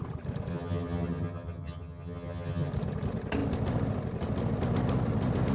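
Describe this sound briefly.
Yard Machines push mower's small engine starting and running slow and uneven.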